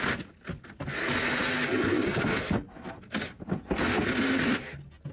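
Handheld cordless power tool running in three separate runs of about one to one and a half seconds each, its motor noise with a wavering hum under it, stopping in between.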